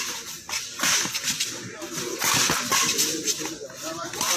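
Badminton rackets striking a shuttlecock in a doubles rally: a few sharp cracks, roughly one every second or two.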